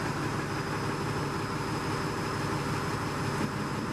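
International Harvester 350 Utility tractor's engine running steadily at a low, even speed.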